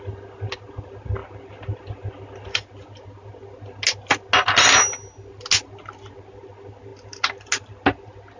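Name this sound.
tool handling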